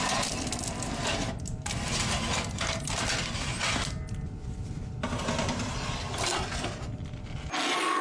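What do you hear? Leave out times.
An electric oven's control panel beeps a few times as it is set, and the oven runs with a steady low hum.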